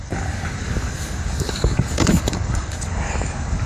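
Wind rumbling on the microphone outdoors, with a few small clicks and one short, sharp knock a little past two seconds in.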